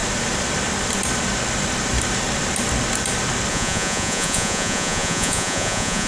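Several faint, irregular clicks, like computer keys or mouse buttons, over a steady low hiss of microphone and room noise.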